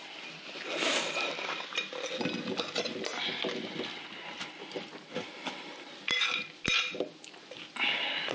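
Chopped apple pieces tumbling from a mixing bowl into glass baking dishes, with the bowl and dishes clinking and knocking; two sharp clinks about two-thirds of the way through and a quick cluster of them near the end.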